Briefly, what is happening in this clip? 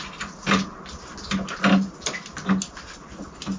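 Irregular light clicks and knocks of a 10 mm wrench working the bolts of a chainsaw holder mount on a snowmobile deck, with a few sharper clinks scattered through.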